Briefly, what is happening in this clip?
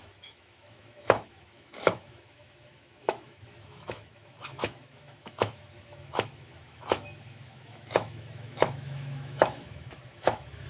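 Kitchen knife chopping on a bamboo cutting board.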